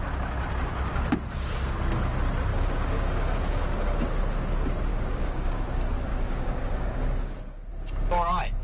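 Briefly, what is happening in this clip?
Engine of a large four-wheel-drive off-road tour bus idling.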